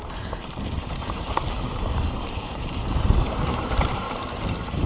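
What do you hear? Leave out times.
Mountain bike riding down a dirt singletrack: tyres rolling over dirt and stones, with sharp clicks and rattles from the bike.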